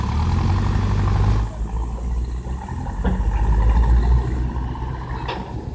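Diesel engines of tractors and backhoe loaders running at a distance, a steady low rumble, with two brief clicks partway through.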